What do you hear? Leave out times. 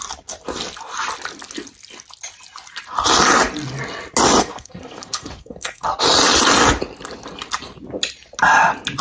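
A man eating thick noodles in bean sauce close to the microphone: several loud slurps spread through the stretch, with wet chewing and crunching between them.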